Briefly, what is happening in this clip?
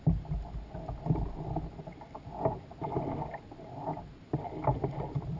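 Knocks and bumps of gear being handled aboard a plastic sit-on-top kayak, with water against the hull. The knocks come irregularly.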